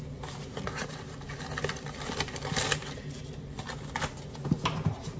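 Rustling and scraping as a box of plastic zip-top bags is handled and a bag is drawn out, over a steady low hum.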